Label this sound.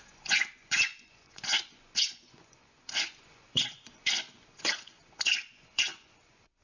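straw blowing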